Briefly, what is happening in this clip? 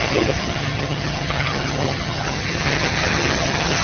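Beach ambience: waves washing on the shore over a steady low rumble, with faint voices.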